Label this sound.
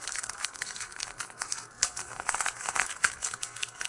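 foil wrapper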